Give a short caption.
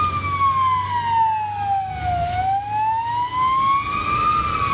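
Two Hungarian ambulance sirens wailing together, rising and falling out of step.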